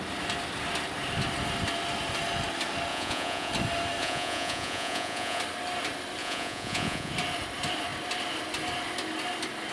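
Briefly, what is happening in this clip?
Italian level-crossing bells ringing in rapid strikes while the barrier booms lift after the train has passed.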